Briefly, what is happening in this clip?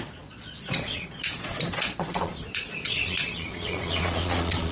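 Caged birds chirping, with a string of sharp clicks as a lighter is flicked to light a cigarette.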